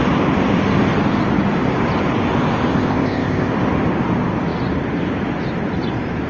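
Street ambience: a steady low rumble of road traffic that slowly fades, with a few faint high chirps.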